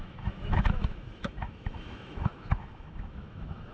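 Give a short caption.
Rough sea surf washing over rocks, with wind buffeting the microphone.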